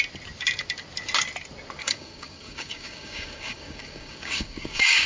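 Light clicks and rattles of a small piece of gear being handled and fitted together, ending in one sharp, loud click with a brief metallic ring about four and a half seconds in.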